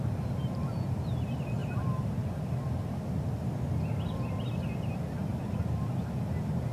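A steady low rumble of outdoor noise, with small songbirds chirping in short bursts a few times. No turkey gobbling or drumming stands out.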